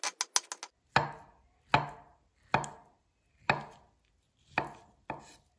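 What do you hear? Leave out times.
Chef's knife cutting down through soft avocado onto a wooden cutting board. A few light clicks come first.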